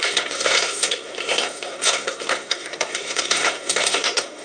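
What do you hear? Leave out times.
Notebook paper rustling and crinkling as a sheet is handled and folded by hand.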